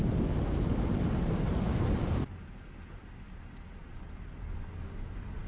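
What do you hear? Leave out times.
Loud wind rushing over the microphone of a camera mounted on a moving vehicle's hood, mixed with road and engine noise.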